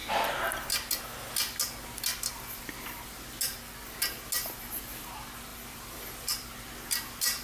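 Bare fingers mixing spice powders into a paste in a stainless steel pan: scattered light clicks and taps as fingertips and nails knock against the steel, a dozen or so at irregular intervals.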